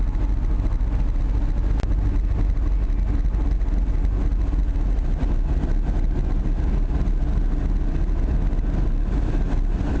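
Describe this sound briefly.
Tugboat's diesel engines running steadily under load, a loud, low, even drone with no change in pitch.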